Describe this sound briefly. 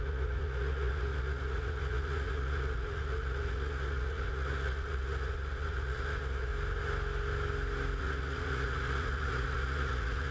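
Piston engine and propeller of an American Champion Scout bush plane running steadily at power as it climbs away low over the beach.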